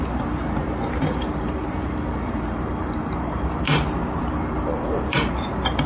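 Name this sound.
knife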